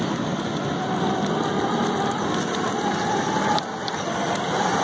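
Children's battery-powered ride-on toy car driving along, with the steady rolling noise of its plastic wheels and motor.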